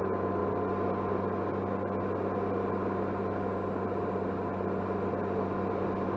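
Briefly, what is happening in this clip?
Touring motorcycle on the move: steady wind rush over the helmet-mounted camera.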